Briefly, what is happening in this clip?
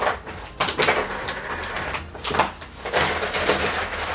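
A knife sawing and scraping through the plastic wall of a 10-litre water jug packed with coins and banknotes, in irregular strokes with crackling plastic, while metal coins spill out through the cut and clink onto a table.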